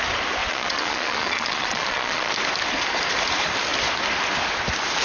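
Steady rushing of a flowing river, with a few faint ticks.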